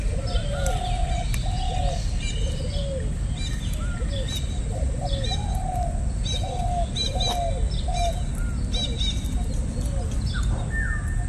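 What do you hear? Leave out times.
Birds calling outdoors: many short, repeated calls overlapping one another, with higher chirps among them, over a low steady rumble.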